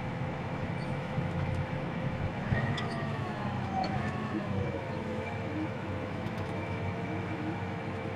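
John Deere tractor's diesel engine running steadily at about 1,100 rpm, heard faintly from inside the cab. About two and a half seconds in, a faint whine slides down in pitch as the tractor slows and the e23 powershift transmission shifts down through its gears.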